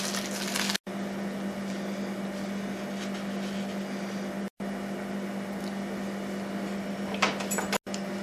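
Steady low electrical hum of room equipment, dropping out completely for an instant three times. A short sharp click sounds about a second before the end.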